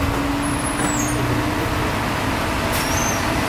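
Sanriku Railway 36-series diesel railcar pulling away from the platform, its engine running steadily with a faint tone that slowly rises in pitch, and one sharp knock near the end.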